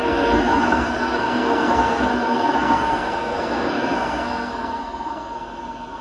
Soundscapes > Urban
ratikka17 copy
The tram driving by was recorded In Tampere, Hervanta. The sound file contains a sound of tram driving by. I used an Iphone 14 to record this sound. It can be used for sound processing applications and projects for example.
traffic, vehicle